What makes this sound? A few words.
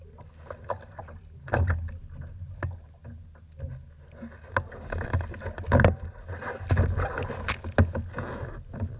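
kayak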